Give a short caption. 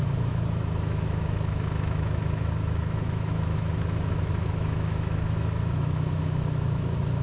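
Car engine and exhaust with road noise at a steady cruise, picked up close to the road by a camera on the tow hook: a low steady drone.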